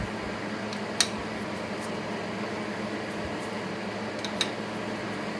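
A few sharp metallic clinks as an adjustable wrench is handled against the lathe's tailstock, over a steady mechanical hum.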